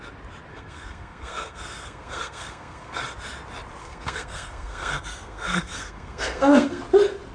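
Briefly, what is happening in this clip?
A couple breathing and gasping.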